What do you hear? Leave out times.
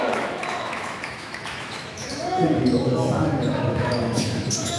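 Basketball game sounds in a gymnasium: a basketball bouncing on the hardwood floor amid indistinct shouting and chatter from players and spectators, echoing in the large hall.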